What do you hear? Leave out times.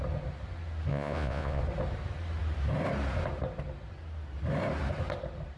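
Mercedes-AMG S 63's 5.5-litre twin-turbo V8 revved in repeated blips while stationary, each rev falling away with sharp pops and crackles from the exhaust. The pops come from a pop-and-crackle engine tune on the stock exhaust.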